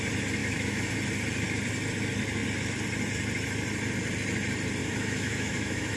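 Diesel engine of rice-harvest machinery running steadily, a low, even drone with no change in pitch.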